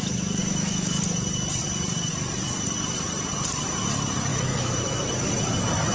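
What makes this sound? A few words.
traffic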